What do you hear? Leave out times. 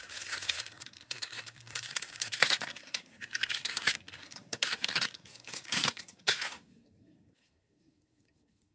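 Packaging being torn open and crumpled by hand: a few light clicks of handling.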